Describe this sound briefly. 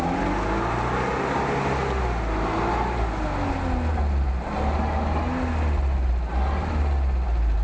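UAZ-469 off-road vehicles' engines revving up and down, labouring in low gear as they push through deep mud ruts.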